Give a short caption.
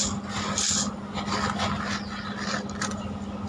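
A hand digging and scraping through coarse dark grit in a black plastic bucket.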